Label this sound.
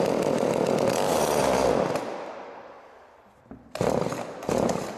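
chainsaw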